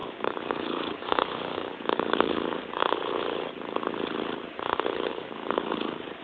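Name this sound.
cat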